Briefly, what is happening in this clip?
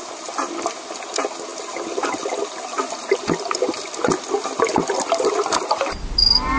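Domestic cats meowing.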